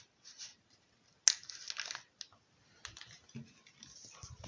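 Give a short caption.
Short, faint bursts of rustling and crinkling as a hand rummages in a pocket of a hanging advent calendar to draw out the day's tea.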